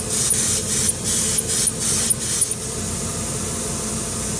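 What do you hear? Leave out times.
Airbrush hissing steadily as it sprays lacquer onto a small plastic model part, over a low steady hum.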